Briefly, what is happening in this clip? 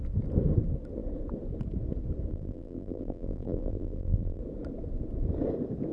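Wind buffeting the microphone: a low, fluctuating rumble with a few faint ticks.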